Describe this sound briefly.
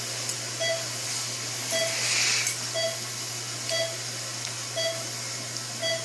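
Patient monitor beeping with each heartbeat.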